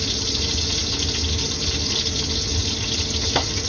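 Steady hissing background noise with a low hum, and a single short click about three and a half seconds in.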